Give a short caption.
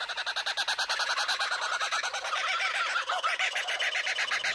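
Howler monkey calling.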